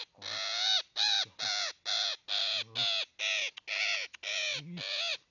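Green parrot screeching while gripped in a person's hands: a rapid run of about a dozen short, harsh calls, roughly two a second, each rising and falling in pitch.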